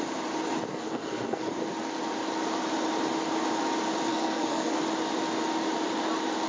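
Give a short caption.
Fire pumper and portable water pump engines running steadily with a constant hum, pumping water.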